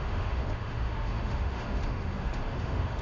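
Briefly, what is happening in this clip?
BMW E46 M3's 3.2-litre straight-six heard from inside the cabin, its engine note rising several times as the car accelerates, over steady road and tyre noise.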